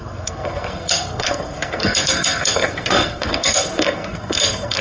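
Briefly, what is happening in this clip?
Ratchet wrench with a swivel extension and 17 mm socket, clicking in short irregular runs as it turns out the fitting of a turbocharger's coolant (water) line.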